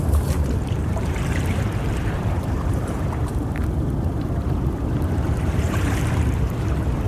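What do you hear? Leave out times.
Lakeshore ambience: a steady low wind rumble on the microphone over small waves lapping gently at a pebble shore, the wash swelling slightly a couple of times.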